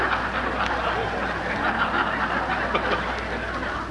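Studio audience laughing after a punchline, the laughter slowly dying away.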